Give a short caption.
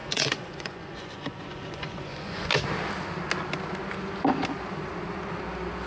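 Honey bees buzzing steadily around an open hive, a colony calm enough to be worked without smoke. A few sharp knocks and clicks come through the buzz.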